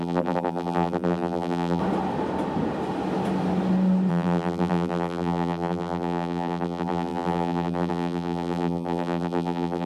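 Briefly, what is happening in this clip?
Sanriku Railway Class 36 diesel railcar under way, heard from inside the car: steady engine and running noise with the wheels rolling on the rails.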